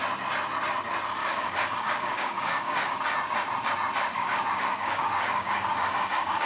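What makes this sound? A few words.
model train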